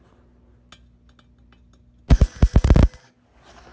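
Gas-shielded MIG arc from a Lincoln Weld Pak 155 laying one short tack weld: a loud, sputtering crackle lasting under a second, starting a little past the middle, with a few faint clicks before it. The welder has remarked that it sounds like it is running a little hot, with the gas, wire feed and amperage not yet adjusted.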